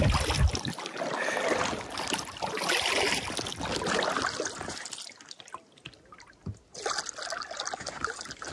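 Paddles dipping into lake water beside a tandem inflatable kayak, with splashing and water trickling off the blades. A brief low rumble comes near the start.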